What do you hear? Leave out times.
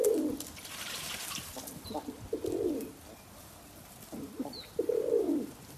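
Domestic racing pigeons cooing.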